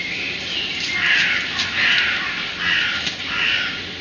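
A crow cawing: a run of about five harsh calls, roughly one a second, starting about a second in, with faint clicks of rustling beneath.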